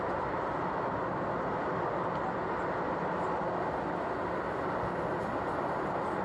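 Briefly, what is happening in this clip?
MTR M-train electric multiple unit running through a tunnel, heard from inside the car: a loud, steady rumble of wheels on the rails and running gear, with no change in pace.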